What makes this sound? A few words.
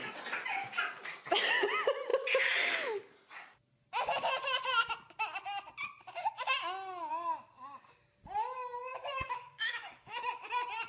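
baby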